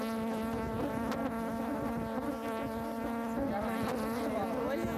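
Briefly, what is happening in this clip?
Honeybees buzzing in numbers around an opened hive, stirred up as its frames are worked.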